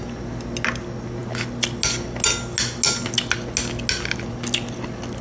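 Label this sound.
chopsticks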